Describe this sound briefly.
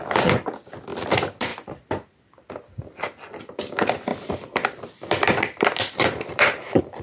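Clear plastic toy packaging being handled and torn open, with irregular crinkling and crackling throughout.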